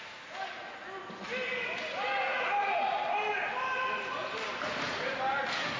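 Hockey spectators shouting and calling out together, many voices overlapping, which swell about one and a half seconds in. There is a sharp knock near the end.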